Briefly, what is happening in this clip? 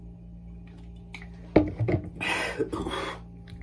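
A man coming off a long chug of fridge-cold carbonated water from a boot glass: a steady low hum.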